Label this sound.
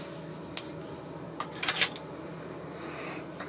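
fishing reel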